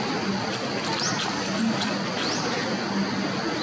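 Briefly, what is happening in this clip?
Outdoor ambience.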